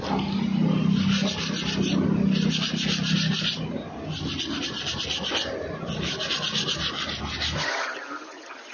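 Wet scrubbing of a plastic cordless drill housing with a stiff brush in a tray of water: quick, rhythmic brushing strokes in three bouts, with short breaks about three and a half and five and a half seconds in.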